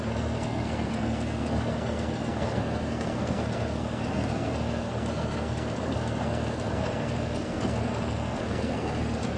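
Ford Dexter tractor's three-cylinder diesel engine running steadily under load, towing a Massey Ferguson 15 small square baler that is picking up hay. The baler's mechanism adds faint clicks over the engine.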